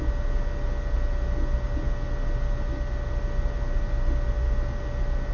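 Steady low hum with a faint, thin steady whine held above it.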